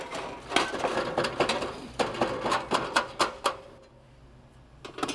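Soil sample poured through a metal riffle splitter into metal pans. A loud rush of grains at the start gives way to a quick run of clicks and rattles of small stones on sheet metal, which dies away about three and a half seconds in.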